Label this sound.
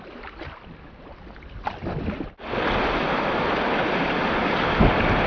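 river water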